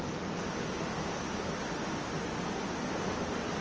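Steady, even background din of a school gymnasium, with no single sound standing out.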